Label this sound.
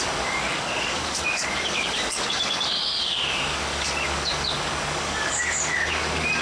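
bird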